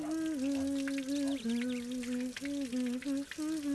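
A woman humming a tune in held notes that step up and down, over running shower water splashing on her.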